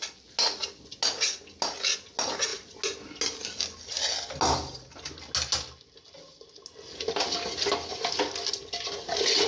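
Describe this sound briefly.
A metal spatula scrapes and knocks repeatedly against the pan and the pressure cooker's rim as thick fried masala is pushed into the cooker.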